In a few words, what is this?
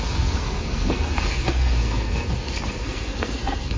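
truck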